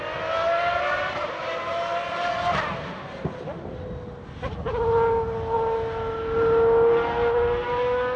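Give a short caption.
The 6.0-litre V12 of a Lola-Aston Martin B09/60 LMP1 racing car at speed.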